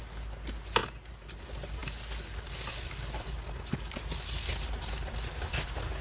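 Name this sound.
leaf cutting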